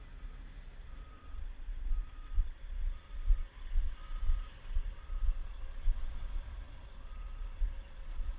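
A heavy vehicle's backup alarm beeping steadily, roughly once a second, over a low, uneven rumble.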